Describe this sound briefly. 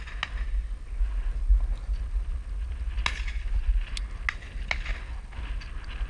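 Shotgun shots: scattered sharp cracks.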